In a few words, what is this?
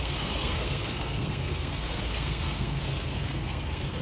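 rain on car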